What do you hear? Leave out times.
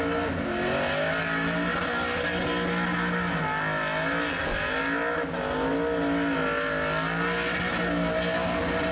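Ford XD Falcon burnout car's engine held at high revs during a burnout, the revs repeatedly dipping and climbing back, over the squeal of its spinning rear tyres.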